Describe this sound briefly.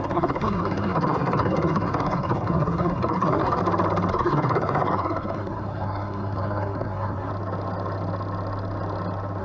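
Milling machine taking a radial cut in metal with a flat-bottomed endmill: a steady motor hum under the dense rasp of the cutter.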